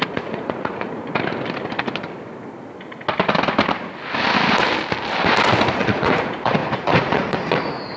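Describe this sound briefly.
Aerial fireworks shells fired in rapid starmine volleys, a dense run of crackling reports that comes in several waves.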